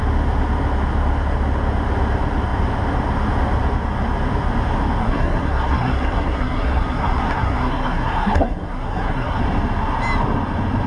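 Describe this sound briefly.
Cessna 150's four-cylinder Continental O-200 engine and propeller at low landing power, with airflow noise, heard inside the cabin as the plane comes down to the runway and rolls out.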